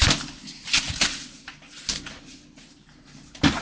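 A few soft knocks and rustles of packaging being handled: a playmat being rolled up and its long tube moved about. Short scattered sounds near the start, around a second in, just past two seconds and near the end.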